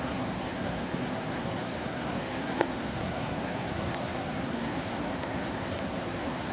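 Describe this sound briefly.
Fast, turbulent river rushing over rocks: a steady, even roar of water, with a few brief sharp ticks scattered through it.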